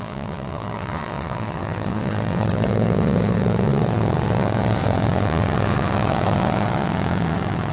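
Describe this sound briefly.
Steady drone of a distant engine, most likely passing motor traffic.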